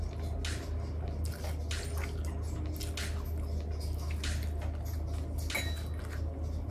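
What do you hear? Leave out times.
Close-up wet chewing and mouth sounds of a person eating Indomie instant noodles: irregular smacks and clicks over a steady low hum.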